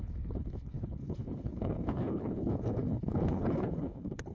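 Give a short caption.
Wind buffeting the microphone outdoors.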